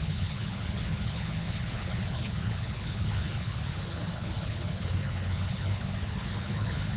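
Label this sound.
insect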